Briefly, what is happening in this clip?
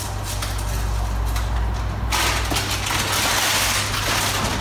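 Kitchen handling sounds.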